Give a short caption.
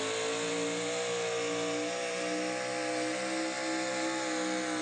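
Pro stock mini pulling truck's engine held at high revs under full load as it drags the weight sled, its pitch wavering slightly.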